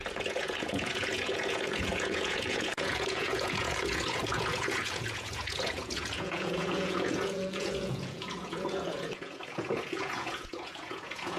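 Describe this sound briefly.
Water splashing and sloshing in a plastic basin as peeled potatoes and corn cobs are washed by hand.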